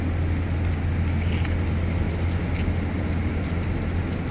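A steady low mechanical hum with an even hiss over it.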